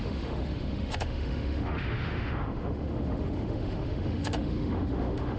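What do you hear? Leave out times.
Italika DM150 150 cc single-cylinder motorcycle riding on a dirt track: steady engine and wind noise.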